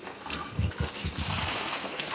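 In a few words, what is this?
liquid pouring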